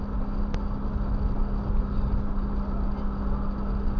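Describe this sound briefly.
Inside the cabin of a BMW E36 M3 cruising on a highway: its straight-six engine drones on one steady note over low road and tyre rumble.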